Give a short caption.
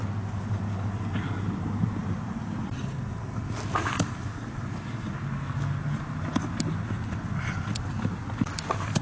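Baseball infield practice.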